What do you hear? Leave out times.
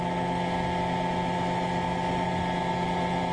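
Overhauled Rotax 503 two-stroke twin engine of an ultralight running steadily in cruising flight, a constant even hum.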